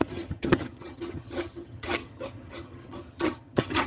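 Handling noise on a phone microphone: irregular rubbing and scraping with scattered light knocks.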